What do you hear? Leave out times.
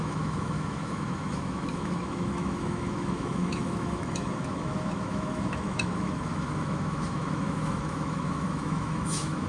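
A steady mechanical hum, like a machine running.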